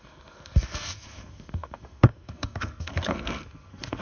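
Hands handling a laptop while its lid is opened: scattered knocks and clicks with some rustling, the sharpest knock about two seconds in.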